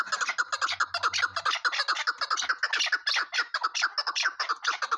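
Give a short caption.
Partridges calling in a rapid, unbroken chatter of repeated notes.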